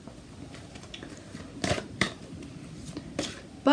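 Playing-card-sized oracle cards handled on a wooden table: a few faint ticks and two short taps close together about two seconds in.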